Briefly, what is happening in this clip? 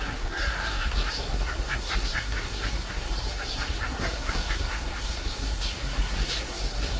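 Animal calls: scattered short, high-pitched chirps throughout.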